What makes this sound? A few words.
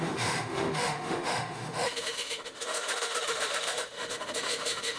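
hand saw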